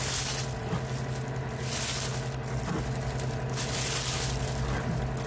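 A clear plastic bag crinkling and rustling as handfuls of chopped raw bacon are pushed into it, in about four spells roughly a second and a half apart, over a steady low hum.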